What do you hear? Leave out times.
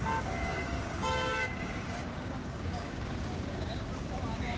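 Vehicle horns sounding long steady toots, several overlapping, over a heavy low traffic rumble.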